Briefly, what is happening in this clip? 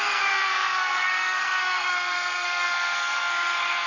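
Handheld router with a bearing-guided bit cutting a groove around the inside edge of a poplar door frame's opening.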